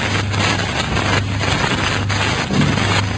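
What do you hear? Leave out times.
Background noise of a 1940 radio-address recording between sentences: steady hiss and crackle with scattered clicks over a steady low hum.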